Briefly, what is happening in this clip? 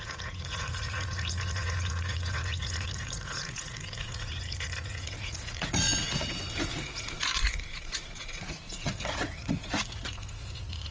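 Motor oil trickling and dripping as a Ratio Rite measuring cup is filled from a jug while transmission oil drains into a pan, over a steady low hum.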